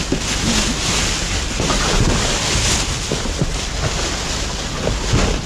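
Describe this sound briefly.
Clear plastic trash bags rustling and crinkling right against the microphone as they are dug through, a continuous crackly hiss with scattered small clicks.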